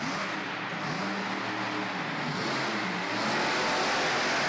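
Raminator monster truck's engine revving hard, its pitch wavering up and down and growing louder near the end.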